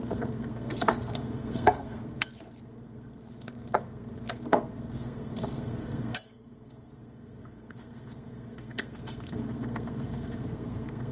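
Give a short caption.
A metal fork clinking and scraping against a ceramic bowl while mashing chopped hard-boiled egg with mayonnaise, in short bursts of clinks. A steady low hum runs behind, and it drops out sharply a few times.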